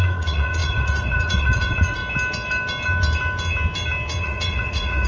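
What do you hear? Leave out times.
Railroad grade-crossing warning bell starting up and ringing rapidly, a steady ringing tone with a quick run of strikes, as the crossing gates come down: the signal that a train is approaching.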